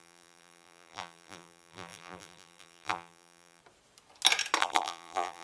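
Metal reloading press being worked to move a dummy pistol cartridge to its final die station: a few separate clicks and knocks, then a quick cluster of metallic clicks and rattles near the end.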